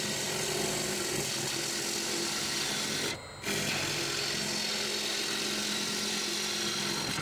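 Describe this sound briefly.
A lathe gouge cutting into a spinning wood-and-resin bowl blank.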